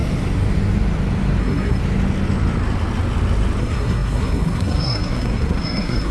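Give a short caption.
Sightseeing bus's engine running in city traffic.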